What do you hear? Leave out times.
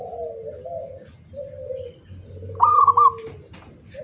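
Zebra dove (perkutut) singing.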